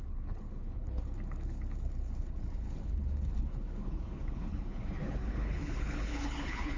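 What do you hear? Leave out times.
Mahindra Thar driving, heard from inside its soft-top cabin: a steady low engine and road rumble.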